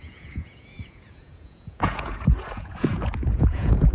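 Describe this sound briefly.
Lake water sloshing and gurgling around a camera held at and under the surface.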